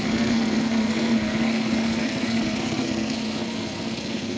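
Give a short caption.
Suffolk Colt cylinder mower's small two-stroke engine.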